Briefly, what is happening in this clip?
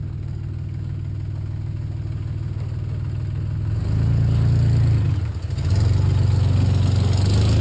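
An antique Jeep's engine crawling closer over trail rock, growing steadily louder.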